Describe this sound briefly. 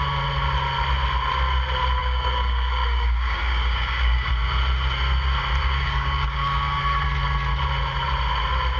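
Open-cockpit sports car's engine pulling hard at track speed.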